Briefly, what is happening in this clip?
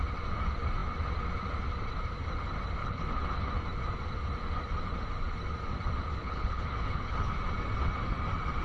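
Wind buffeting the microphone over the steady running of a 2001 Honda CBR600F4i's inline-four engine as the motorcycle cruises along at an even speed. The wind rumble is the loudest part, with a steady engine whine above it.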